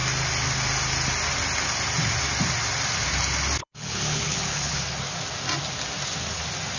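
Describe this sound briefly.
Steady sizzling of pancit bato noodles and chicken frying in a pan.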